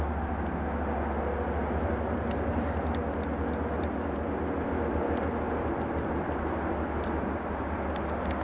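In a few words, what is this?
engine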